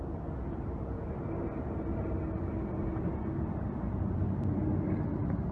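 Steady low noise of a car running on the road, with a faint engine hum.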